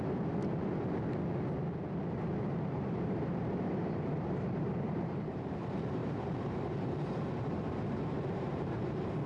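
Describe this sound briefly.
Steady cabin noise inside a Boeing 787-8 airliner at cruise altitude: a loud, even rush of airflow and jet engines with a deep low hum, holding level throughout.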